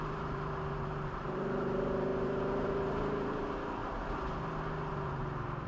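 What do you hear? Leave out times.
A vehicle's engine repeatedly accelerating and easing off. Its pitch climbs, breaks, and starts again lower, as with gear changes.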